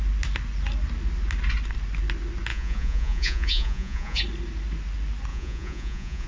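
A small bird pecking peanuts from a hanging feeder: a handful of sharp, irregular beak taps, then a few short scratchy sounds about three and four seconds in.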